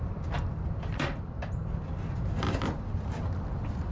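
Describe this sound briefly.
Fishing rods being handled against a plastic wheeled trash bin and bagged trash: a few knocks and clatters.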